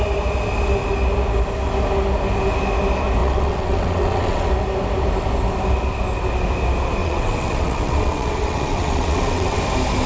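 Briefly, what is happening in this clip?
Washington Metro Yellow Line train pulling into an underground station with a steady, heavy rumble of wheels on rail.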